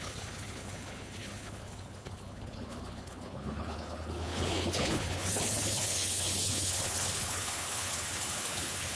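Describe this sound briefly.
Ford F-550 dump truck's engine running steadily.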